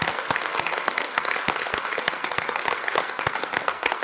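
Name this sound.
applause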